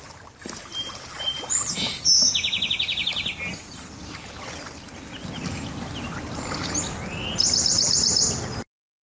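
Small birds singing outdoors: scattered short chirps, a rapid trill about two and a half seconds in and a higher, louder trill near the end, over faint low background noise. The sound cuts off to silence about eight and a half seconds in.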